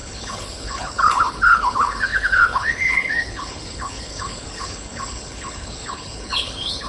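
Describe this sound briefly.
Wild birds calling over a steady high drone of insects.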